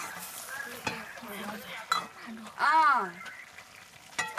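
Metal ladle stirring and scraping potatoes and greens frying in an iron pan, with sizzling and the clink of metal on metal. About three seconds in, one loud, short call rises and falls in pitch.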